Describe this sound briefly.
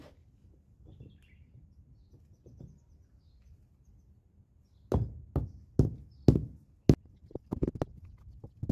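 Rubber mallet tapping an interlocking concrete paver down into its sand bed.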